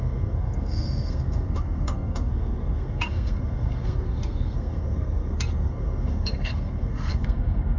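Light metallic clinks and clicks, scattered and irregular, as small metal coffee-making utensils are handled, over a steady low rumble.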